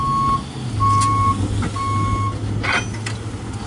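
Heavy wrecker reversing, its back-up alarm beeping three times about once a second over the steady running of its engine. The beeping stops a little before three seconds in, followed by a single sharp knock.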